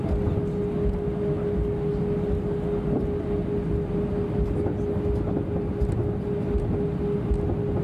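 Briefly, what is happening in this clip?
Airbus A320-232 cabin noise while taxiing, heard inside the cabin: its IAE V2500 engines at idle and the air systems make a steady hum with one constant mid-pitched tone over a low rumble.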